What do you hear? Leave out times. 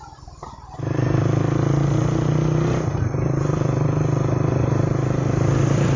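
Vehicle engine running steadily on the move, with road noise.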